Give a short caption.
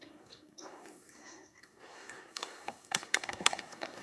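A cat crunching dry cat treats.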